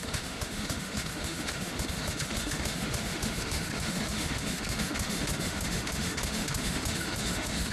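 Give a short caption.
A 1930s SYOKI single-cylinder stationary oil engine (2.5–3.5 hp, about 560–690 rpm) running steadily at slow speed, a rapid, even clatter of valve and igniter clicks over the low beat of its firing.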